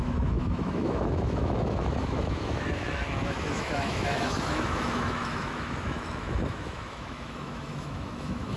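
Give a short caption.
Wind rumbling on the microphone from a moving bicycle.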